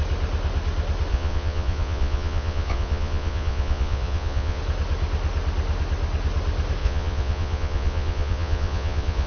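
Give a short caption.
Water rushing loudly into a canal lock, over the steady low throb of a narrowboat's idling diesel engine.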